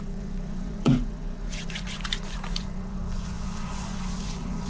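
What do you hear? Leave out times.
Water spraying and splashing from a small hand-pressurised portable camping shower while a person rinses off, in uneven spells of hiss.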